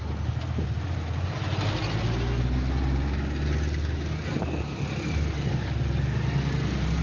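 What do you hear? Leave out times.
Small motorcycle engine of a Philippine tricycle (motorcycle with passenger sidecar) running under way, heard from on board.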